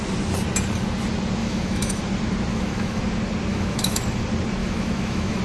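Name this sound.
hand tools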